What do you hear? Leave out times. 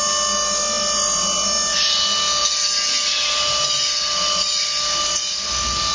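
Steady hum of workshop machinery with several constant tones.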